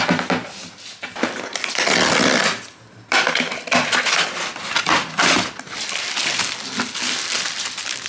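A cardboard mailer box being handled and ripped open along its perforated tear strip, with a loud tear about two seconds in. Then cardboard flaps rustle and a plastic-wrapped garment crinkles.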